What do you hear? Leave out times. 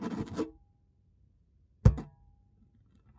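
An acoustic guitar scratched and rubbed by hand as a percussion instrument.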